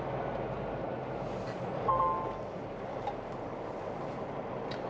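Semi truck's diesel engine running steadily as the truck creeps along at low speed, heard from inside the cab. About two seconds in there is a brief two-tone squeal.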